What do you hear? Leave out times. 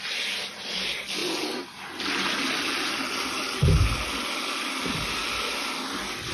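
Tap water running into a stainless steel bowl while a sponge full of scouring-cleanser foam is squeezed and rinsed under the stream.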